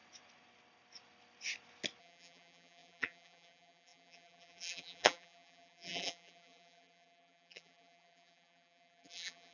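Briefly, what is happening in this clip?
A deck of playing cards handled in the hands during a card colour change sleight.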